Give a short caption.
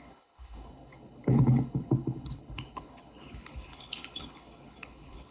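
Daiwa spinning reels handled on a wooden table.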